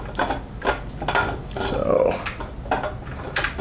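A steel camshaft being pushed and twisted through the cam bearings of a small-block Chevy 350 block: faint, irregular light metallic clicks and clinks as it works its way in.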